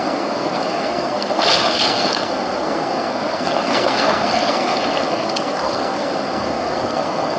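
Water splashing as a large wels catfish thrashes at the surface right beside a wading angler while it is brought in to be landed by hand: a couple of sharp splashes about two seconds in and more around four seconds, over a steady rush of water.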